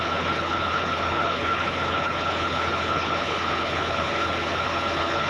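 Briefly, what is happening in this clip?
Fiat 640 tractor's diesel engine running steadily under load, driving a thresher through its PTO shaft, with the thresher's machinery running at a constant pace. A steady high whine sits over the drone.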